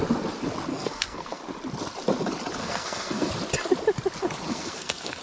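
Hooked sockeye salmon thrashing and splashing in the shallow water at the river's edge, a run of short irregular splashes over the rush of the water, with wind on the microphone.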